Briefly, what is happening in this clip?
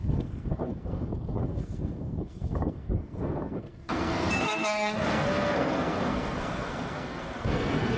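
Wind and road noise while riding along a highway shoulder.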